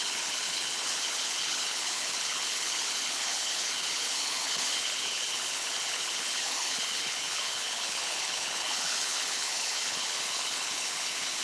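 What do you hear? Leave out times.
Black & Decker electric hand mixer switched on.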